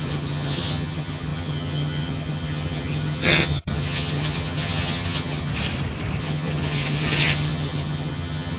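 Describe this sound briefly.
Tomato plants' leaves and stems rustling and brushing as a hand moves through them and handles the fruit, in scattered short bursts over a steady outdoor background with a faint steady high tone.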